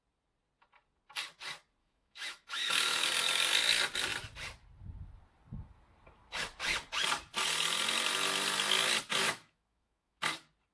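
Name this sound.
cordless drill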